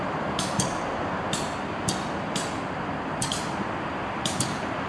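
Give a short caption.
Freight cars rolling past on steel rails: a steady rolling rumble with sharp wheel clicks, many in quick pairs, as wheelsets cross rail joints.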